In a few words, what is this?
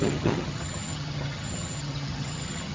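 insect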